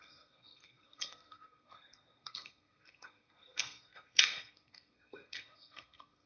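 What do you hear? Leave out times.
A man chewing mouthfuls of chicken curry and rice eaten by hand, with irregular small mouth smacks and clicks.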